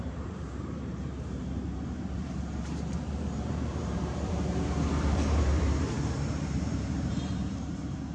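Road traffic noise: a vehicle rumble that swells to a peak about five and a half seconds in and then fades.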